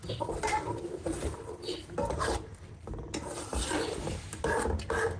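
A metal spoon stirring and scraping tomato purée around a pot of hot oil in uneven strokes, while the purée sizzles.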